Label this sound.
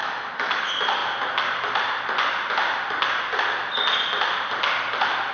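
table tennis ball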